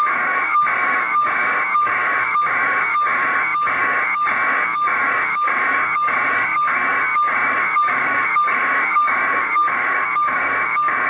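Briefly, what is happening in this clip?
A steady harsh buzzing noise on a news livestream's audio feed.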